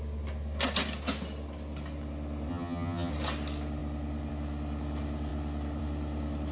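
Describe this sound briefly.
Yanmar mini excavator's diesel engine running steadily under load, with scattered metallic clanks and knocks from the bucket and arm as it digs soil.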